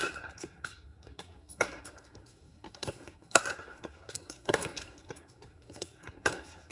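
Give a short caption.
Pickleball rally.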